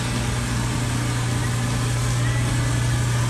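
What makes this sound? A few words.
engine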